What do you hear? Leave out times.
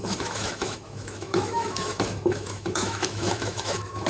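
Wire whisk stirring flour into wet batter in a stainless steel bowl, clinking and scraping against the metal in quick, irregular strokes.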